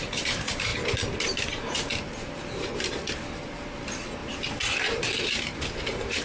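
Irregular light clicks and taps of dogs' claws on a hardwood floor as the dogs shift and step, with a denser cluster a little over four and a half seconds in.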